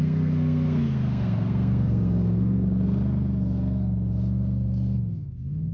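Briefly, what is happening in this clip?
A 4WD vehicle's engine running under load, its pitch dipping and climbing back again several times.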